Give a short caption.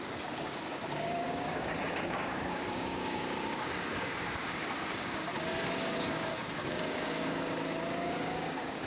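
Racing kart's engine heard from the driver's seat, revving up in long rising sweeps as the kart accelerates and dropping back each time the throttle is lifted for a corner, again and again.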